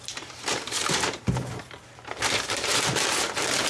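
Brown paper bag rustling and crinkling as it is opened and handled, with a few soft knocks early on and the crinkling loudest from about two seconds in.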